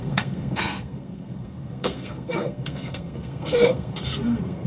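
Metal spoon clanking and scraping against a stainless steel pan as fried rice is stirred: a series of irregular clatters, the loudest near the start, about two seconds in and near four seconds.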